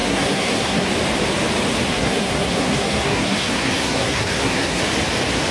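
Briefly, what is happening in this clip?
Steady rushing of water from a river running through a rocky canyon, an even hiss with no individual splashes.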